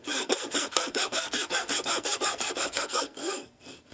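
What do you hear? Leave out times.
Small hand saw cutting the joint notch into a guitar X-brace.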